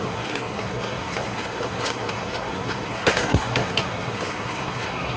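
Eating with chopsticks and a metal spoon from a stainless steel bowl of rice: small clicks and scrapes of the utensils against the bowl, with a cluster of sharper clinks and one louder knock about three seconds in.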